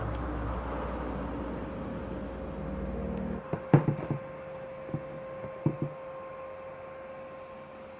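A steady electrical hum from a Lakoni Falcon 120e inverter welder that is switched on with its cooling fan running. Under it, a low rumbling handling noise stops suddenly about three and a half seconds in. Then come several sharp knocks and clatters over the next two seconds, from the electrode holder, clamp and scrap metal being picked up and set down on the workbench.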